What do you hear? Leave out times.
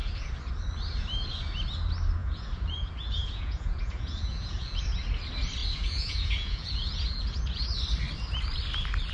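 Many small birds chirping and twittering continuously, short overlapping calls, over a steady low rumble.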